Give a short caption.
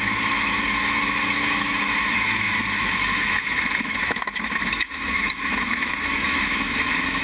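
Dune buggy engine running steadily over sand, its pitch rising and falling with the throttle, with a few brief dips in level.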